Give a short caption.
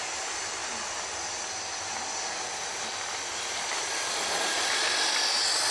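00 gauge model trains running on track: a steady whirr of small electric motors and the rattle of wheels on rail.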